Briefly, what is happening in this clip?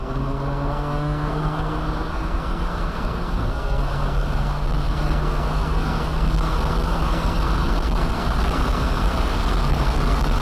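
BMW M2 Competition's twin-turbo straight-six accelerating hard on track, heard from inside the cabin.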